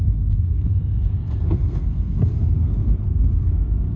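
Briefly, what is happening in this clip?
Car cabin noise while driving on a wet road: a steady low rumble of engine and tyres, with scattered short clicks and knocks.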